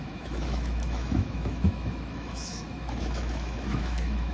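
Groceries being handled in a cardboard box: a couple of soft knocks about one and a half seconds in and a brief rustle a second later, over a steady low hum.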